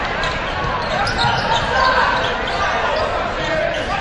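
Basketball game ambience in a gym: a ball bouncing on the hardwood court, with voices from players and spectators.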